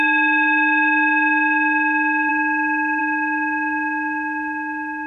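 The long ringing tail of a single struck bell-like chime, fading slowly and steadily: one strong low tone with a few fainter, higher overtones.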